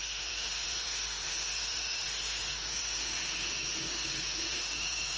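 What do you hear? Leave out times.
A small electric motor runs steadily with a high whine, with scattered clicks.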